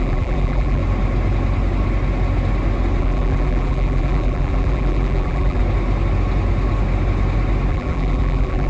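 Semi truck's diesel engine idling steadily, heard from inside the cab, while its air compressor pumps the air system up from low pressure after a governor valve replacement.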